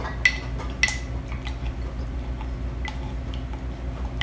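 Bar muddler crushing watermelon chunks and lime in a glass, its end knocking the bottom of the glass in quiet, irregularly spaced clicks, each with a short glassy ring, about half a dozen in all.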